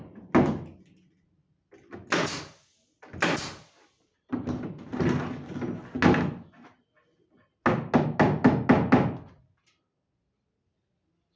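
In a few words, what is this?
nail gun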